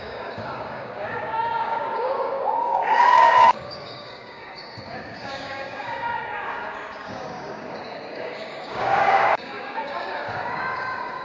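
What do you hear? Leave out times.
Basketball game sound in a large echoing sports hall: a ball bouncing on the court floor amid players' voices calling out. The sound cuts off abruptly several times where one play gives way to the next.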